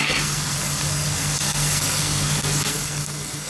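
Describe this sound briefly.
Sliced onion and chopped garlic sizzling in hot oil in a nonstick frying pan, stirred with a silicone spoon.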